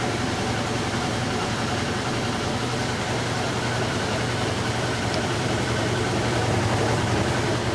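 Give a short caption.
Whirlpool-built Kenmore direct-drive top-loading washer running, with a steady low motor-and-transmission hum.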